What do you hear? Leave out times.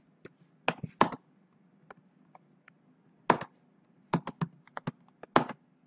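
Typing on a computer keyboard: irregular keystrokes in quick bursts with short pauses between them.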